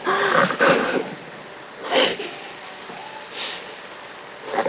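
A girl's short, breathy wheezes and sniffs close to the microphone: several in the first second, another about two seconds in, and fainter ones later.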